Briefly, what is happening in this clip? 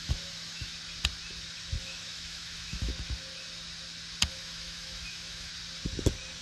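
Steady faint hiss over a low hum, broken by scattered soft low thumps and three sharp clicks.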